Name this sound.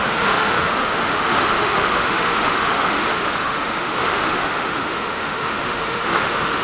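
rain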